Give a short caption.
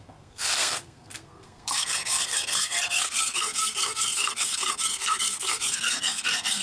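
A forged steel meat cleaver's blade being sharpened on a sharpening stone.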